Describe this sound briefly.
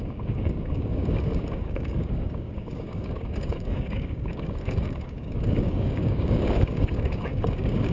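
Mountain bike rolling fast down a rocky, gravelly trail.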